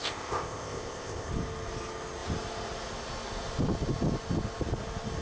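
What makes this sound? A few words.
truck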